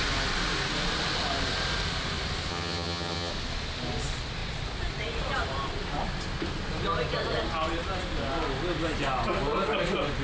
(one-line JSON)
{"title": "Zhonghua Rd., Taoyuan Dist., Taoyuan City - Walking in the rain on the road", "date": "2016-10-12 12:42:00", "description": "Walking in the rain on the road, Traffic sound", "latitude": "24.99", "longitude": "121.31", "altitude": "111", "timezone": "Asia/Taipei"}